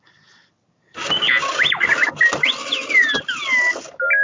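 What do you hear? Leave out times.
Astromech droid toy from Galaxy's Edge beeping and whistling in quick gliding chirps.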